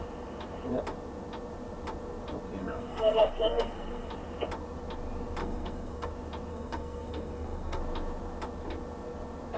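Steady, evenly spaced ticking, about two ticks a second, over a low steady hum inside a tower crane's operator cab.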